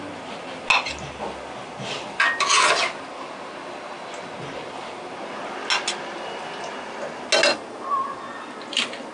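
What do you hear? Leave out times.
A metal spoon scraping and clinking against a cast-iron skillet while scooping eggs in tomato sauce.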